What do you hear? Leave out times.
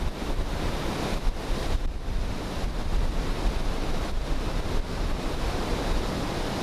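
Flood-swollen river rushing through churning rapids, a steady wash of turbulent water, with wind buffeting the microphone in uneven low rumbles.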